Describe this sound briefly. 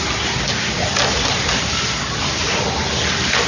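A steady rushing noise, like running water.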